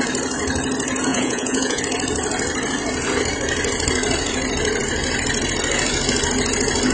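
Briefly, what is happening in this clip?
An engine running steadily under a general outdoor din, with faint voices of people in the background.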